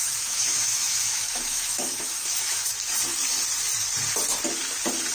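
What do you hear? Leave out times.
Pork pieces frying in an aluminium pan with a steady sizzle, while a metal spoon stirs and turns them, scraping and knocking against the pan at irregular intervals.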